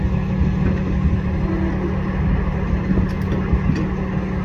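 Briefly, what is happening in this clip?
Large utility truck's engine idling steadily, with a few sharp clicks now and then.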